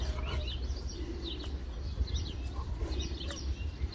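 Small birds chirping faintly in many short, quick calls, over a low steady rumble.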